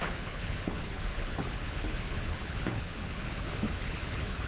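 Steady, loud roar of aircraft and ramp noise coming into the Airbus A350's open forward cargo hold, with a faint high whine and a few light ticks.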